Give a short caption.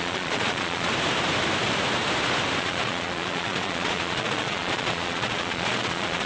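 Portable sandblaster blasting abrasive through a hand-held nozzle with compressed air onto a small metal part: a loud, steady hiss of air and grit.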